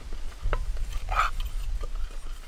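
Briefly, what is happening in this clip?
Kitchen utensils clinking and scraping irregularly during food preparation.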